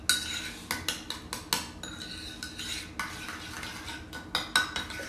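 A spoon stirring a thick ketchup, brown sugar and mustard glaze in a small ceramic bowl, clinking against the bowl in quick, irregular strokes.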